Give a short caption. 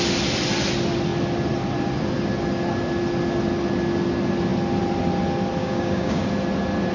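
Machinery of an automatic hot-forging line runs with a steady hum while a red-hot flange ring is rolled on a ring rolling machine.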